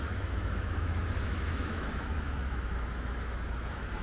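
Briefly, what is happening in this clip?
Road traffic: cars and pickups driving past close by, with a continuous low engine hum and tyre noise.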